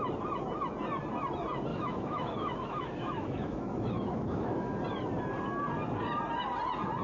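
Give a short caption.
A flock of wild birds calling together, with many calls overlapping.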